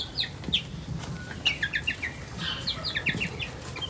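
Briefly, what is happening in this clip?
Three-week-old chicks, meat chickens and egg layers, peeping softly.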